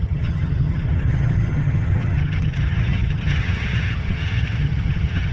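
Wind rushing past and buffeting the microphone of a head-mounted camera during parachute canopy flight: a steady low rumble with a hiss above it, the hiss swelling a little in the middle.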